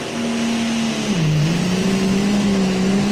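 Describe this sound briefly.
Light Limited turbo pulling tractor's 466 cubic inch engine running flat out under load while pulling a weight sled.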